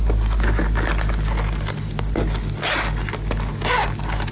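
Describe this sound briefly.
Hands handling a soft plastic zip pouch: scattered clicks and taps, and a few longer raspy stretches of its zipper being pulled, over a faint steady low hum.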